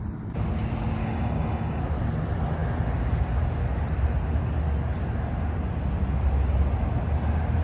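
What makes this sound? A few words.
hand tools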